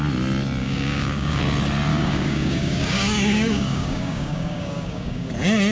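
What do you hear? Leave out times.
Motocross dirt bike engines revving as several bikes ride the track, the pitch rising and falling with throttle and gear changes.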